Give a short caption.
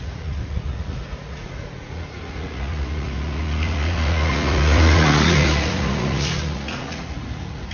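A motor vehicle passing on the road.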